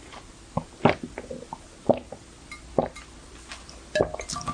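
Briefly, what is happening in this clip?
Close mouth sounds of eating a Hershey chocolate crème choux, a cocoa-dusted, cream-filled choux pastry: biting and chewing as many small clicks and smacks.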